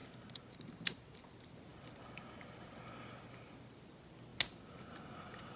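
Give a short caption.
Lock pick and tension wrench working the pin stacks of an ERA euro cylinder: about ten scattered sharp metallic clicks.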